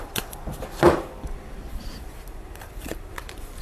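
Tarot cards being handled and laid on a table: scattered light clicks and taps, with one sharper snap about a second in.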